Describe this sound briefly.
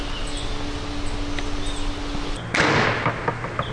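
A bow shot.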